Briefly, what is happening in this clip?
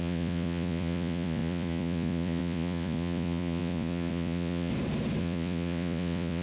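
Seaplane's propeller engine running steadily at an even pitch, heard from inside the cabin, as the plane lifts off the water and climbs.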